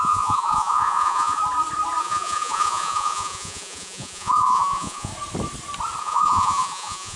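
Local zebra dove (perkutut) cooing: two phrases of rapid rolling coos, the first about three and a half seconds long, the second about three seconds long after a short pause.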